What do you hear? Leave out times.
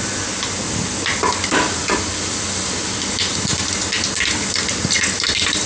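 Whole spices (cumin, bay leaf, dried red chillies, star anise, cinnamon) sizzling and crackling in hot oil in an aluminium pressure cooker: the tempering of a curry.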